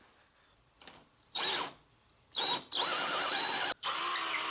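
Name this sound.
power drill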